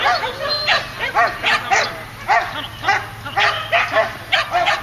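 A dog barking rapidly and continuously, about three barks a second.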